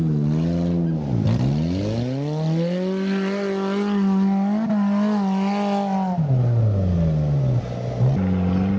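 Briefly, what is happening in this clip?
Off-road trial 4x4 engines revving hard while climbing a muddy slope.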